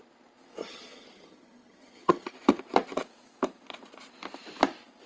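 Snap ring pliers clacking against each other and the plastic carry case as they are handled and set back in the moulded tray: a run of about six sharp clicks starting about halfway through.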